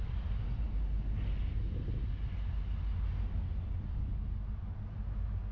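Steady low outdoor rumble under an even hiss, with no separate events.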